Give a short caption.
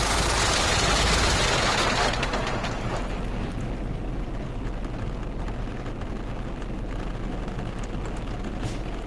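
Automatic car wash heard from inside the car.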